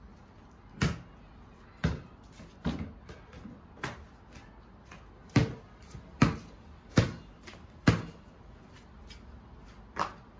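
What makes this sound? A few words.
basketball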